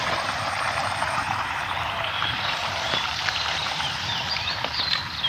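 Outdoor field ambience: a steady hiss with scattered faint clicks, and from about halfway in, quick high chirping calls repeating.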